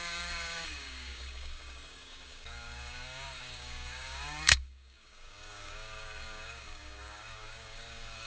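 Small two-stroke scooter engine running on a bumpy trail, its revs rising and falling as the throttle is worked, with wind rumbling on the microphone. A single sharp knock about halfway through is the loudest sound.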